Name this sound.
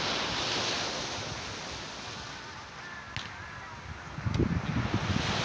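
volleyball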